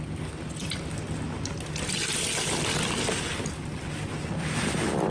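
Bleach solution trickling and splashing, swelling twice: about two seconds in and again near the end.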